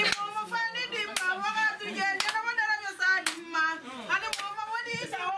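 Rhythmic hand clapping, about one clap a second, under several voices.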